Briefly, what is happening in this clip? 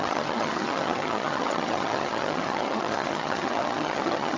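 Shallow rocky stream running fast over stones in a steady rush of water.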